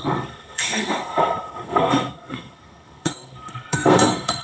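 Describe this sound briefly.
Wire whisk beating egg yolks in a ceramic bowl, clinking and scraping against the sides, with several sharp knocks and clinks.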